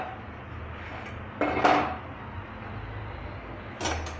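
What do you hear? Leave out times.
Three short clatters of metal kitchen utensils knocking against cookware and the gas stove.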